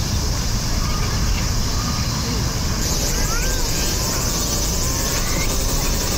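Late-summer park ambience: insects trilling steadily, with a second, pulsing insect trill joining about two and a half seconds in. A bird gives a few short chirps near the middle, over a low rumble.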